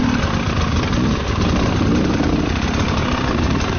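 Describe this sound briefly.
Two-stroke enduro motorcycle engine, a GasGas EC 300 TBI, being ridden under changing throttle, its pitch repeatedly rising and falling as it revs up and backs off.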